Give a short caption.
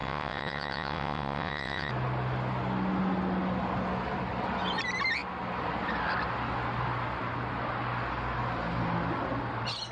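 Birds squawking.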